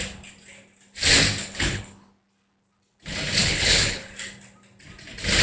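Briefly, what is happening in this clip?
Steel chain of an overhead chain hoist rattling as it is pulled through by hand, in a run of short bursts with pauses between them.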